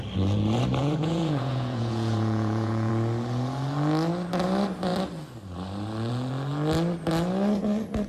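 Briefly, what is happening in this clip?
Diesel pickup engine revving hard during a burnout, the pitch climbing, falling back and climbing again several times before holding high, as the rear tires spin on pavement. Sharp cracks and clatter come through again and again over the engine.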